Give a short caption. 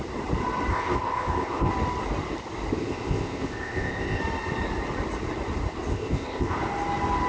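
Steady low rumble of a large ferry's engines and propellers churning the water as the ship moves off its berth, with wind noise on the microphone. A few short high tones sound now and then over the rumble.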